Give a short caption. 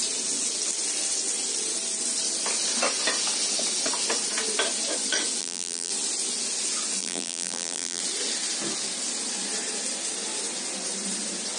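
Paneer tikka skewers sizzling on a hot tawa over a gas burner: a steady hiss, with a few light clicks and taps here and there.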